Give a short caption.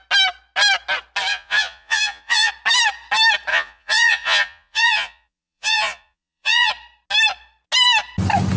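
Black swan calling.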